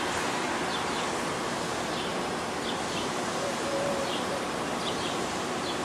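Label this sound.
bird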